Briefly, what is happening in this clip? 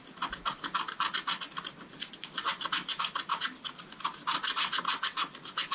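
Pointed wooden stylus scraping the black coating off a scratch-art page in quick, short, repeated strokes, in runs with brief pauses.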